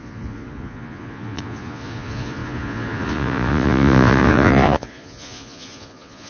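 A vehicle approaching, its rushing noise growing steadily louder for about five seconds and then cut off abruptly.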